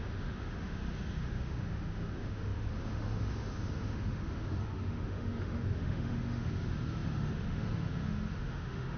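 Steady road traffic noise from cars passing on a city street, a low, even sound without distinct events.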